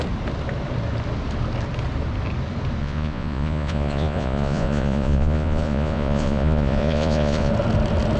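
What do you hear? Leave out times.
Mototec 600W electric skateboard's single belt-drive motor humming and its wheels rolling over rough asphalt, getting louder as it picks up speed.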